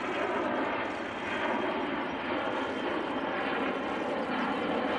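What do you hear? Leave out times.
Engines of a twin-engine military transport aircraft running steadily in flight, with a high whine that slowly falls in pitch.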